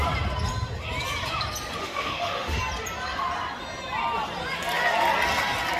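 Basketball game on a hardwood gym floor: the ball being dribbled, with sneakers squeaking and players and spectators calling out.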